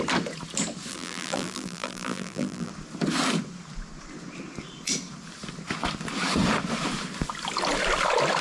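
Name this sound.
canoe unloading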